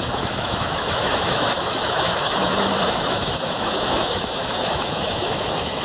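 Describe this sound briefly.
Shallow river running over gravel and stones, a steady rush of water.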